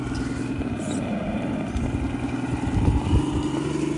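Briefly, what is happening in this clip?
Whine of 1/10 scale RC crawlers' electric motors and gear drivetrains climbing a rocky dirt slope.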